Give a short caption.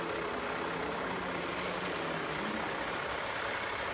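Radio-controlled model vehicles running steadily.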